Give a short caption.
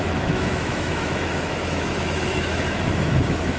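2004 John Deere 9660 STS combine's diesel engine running steadily with a low hum as the combine drives slowly past.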